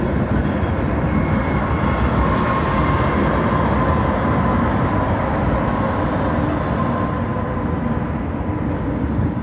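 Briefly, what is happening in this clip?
Double-stack intermodal freight train passing close by: a loud, steady rumble of wheels rolling on the rails.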